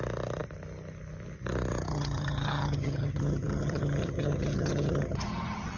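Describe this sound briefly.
Domestic cats.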